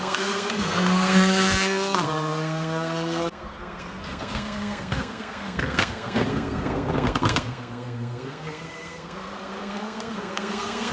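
Rally car engine revving hard, its note rising as it accelerates. About three seconds in it cuts off sharply, and a run of cracks and pops follows as the car slows into the hairpin. Near the end the engine note rises again as it accelerates away.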